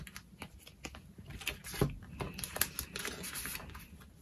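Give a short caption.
Photocards being handled and slid into the plastic pockets of a collection page.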